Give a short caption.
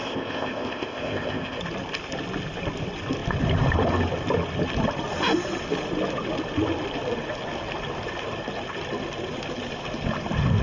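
Scuba diver breathing through a regulator underwater.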